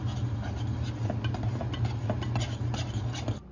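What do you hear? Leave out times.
Hot caramel in a stainless steel saucepan hissing and spitting as added water boils off in steam.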